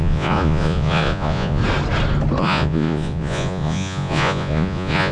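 A boat's engine idling with a steady low hum, while short rushes of noise come and go every second or so during the fight with a hooked kingfish on a spinning rod.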